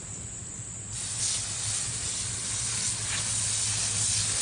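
Garden hose pistol-grip spray nozzle hissing as it sprays water onto a dog's coat. The spray comes on about a second in and then runs steadily.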